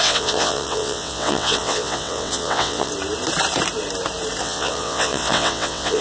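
Month-old Highlander kittens scampering and wrestling on soft blankets and bedding: faint, irregular scuffles and soft pats, with a few sharper taps, the loudest about three seconds in.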